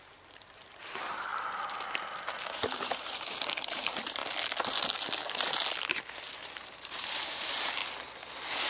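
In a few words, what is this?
groundbait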